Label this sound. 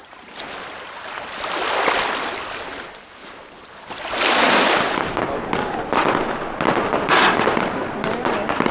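crackling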